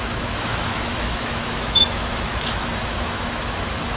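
Steady background hiss and low rumble with a faint hum, broken by one short high chirp about halfway through and a brief faint hiss just after it.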